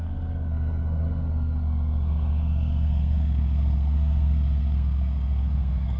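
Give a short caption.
Triumph Tiger 850 Sport's 888cc inline-triple engine idling steadily just after starting, heard through its stock silencer.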